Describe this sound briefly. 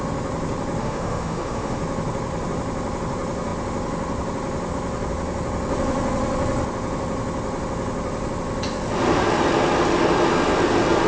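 A steady mechanical hum.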